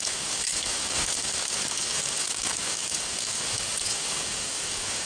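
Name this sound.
clicks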